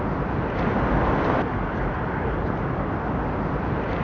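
Steady city street ambience with a distant traffic hum. About a second in the traffic noise swells louder for a moment, then drops back abruptly.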